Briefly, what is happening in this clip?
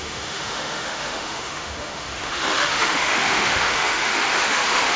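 Ocean surf.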